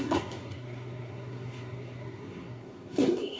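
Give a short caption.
Stainless steel cooking vessel and plate clinking and knocking in a run of short clanks.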